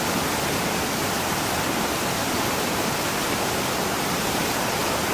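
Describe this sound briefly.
Small waterfall and mountain stream rushing over boulders: a steady, unbroken rush of water.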